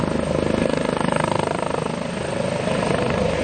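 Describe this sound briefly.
Two Airbus H145 twin-turbine helicopters running, one lifting off and hovering.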